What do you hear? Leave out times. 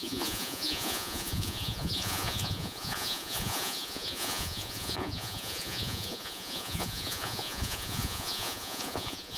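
Outdoor yard sounds: small birds chirping high and often throughout.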